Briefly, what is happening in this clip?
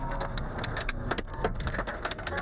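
Road and cabin noise from a car driving at motorway speed, with scattered crackling clicks.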